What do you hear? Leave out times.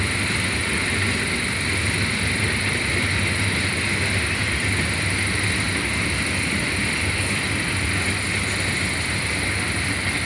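Freight train rolling past: a steady low rumble with a rushing noise over it.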